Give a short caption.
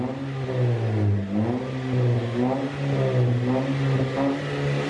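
Toyota Yaris four-cylinder engine revved through an aftermarket Pro-Drift muffler with a Drag S resonator and the stock header, giving a deep, bassy exhaust note.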